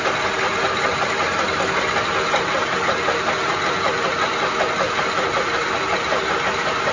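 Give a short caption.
A 1K62 screw-cutting lathe running, its geared headstock giving a steady whine with the chuck spinning as a small part is turned.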